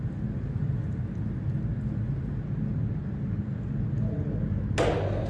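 Steady low rumble of a bell foundry while molten bell bronze (copper with 18% tin) is poured into a bell mould, flames flaring from the mould's mouth. About four and a half seconds in come two short, loud bursts of noise, half a second apart.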